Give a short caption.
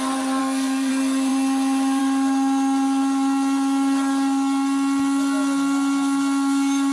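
Electric mixer grinder regrinding green chillies that were not yet ground fine, with some seeds still whole. The motor starts with a rougher, noisier sound.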